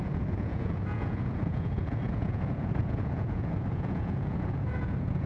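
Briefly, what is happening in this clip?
Steady traffic noise in a jam of motorcycles and cars idling and creeping, with a constant low engine sound close by.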